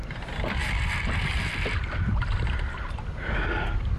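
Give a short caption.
Wind buffeting the microphone and water moving against a small kayak, with scattered sharp clicks and knocks.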